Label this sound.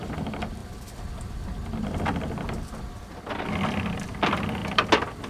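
anchor chain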